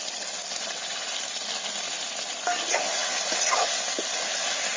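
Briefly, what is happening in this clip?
Frying sizzle in an aluminium kadai as sliced tomatoes go in among the fish and capsicum, with a metal spoon scraping and clinking against the pan while stirring.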